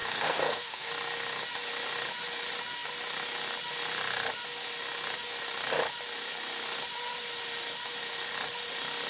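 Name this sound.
rotary tool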